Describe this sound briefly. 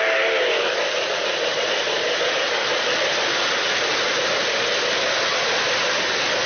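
An O-gauge model train running on three-rail track, with a steady rolling rumble from its wheels.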